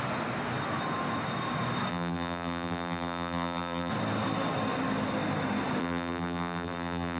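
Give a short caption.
BTS Skytrain electric train pulling out of an elevated station and running away along the track.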